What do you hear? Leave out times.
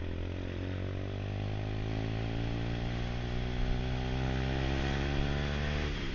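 Lexmoto Tempest GT 125's single-cylinder 125 cc four-stroke engine ridden at low, steady revs.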